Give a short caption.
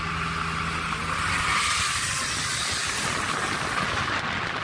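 Road and wind noise of a car at highway speed, heard from inside the car.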